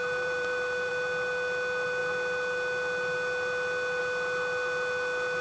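Steady electrical whine on the aircraft's intercom and radio audio feed: a constant pitched tone with higher overtones over a faint hiss.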